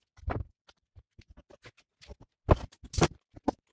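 Footsteps and the rattle of a loaded tool belt, then several sharp wooden knocks about three seconds in as 2x4 studs are picked up from a stack.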